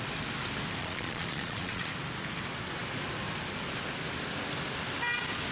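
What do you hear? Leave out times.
Road traffic noise from motorbikes and cars at a level crossing.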